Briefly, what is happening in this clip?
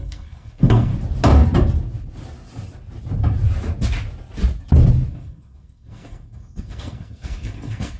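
Irregular knocks, thumps and bangs as the foam-insulated partition panel of a VW Crafter's refrigerated cargo box is knocked loose and worked out by hand inside the bare metal van body.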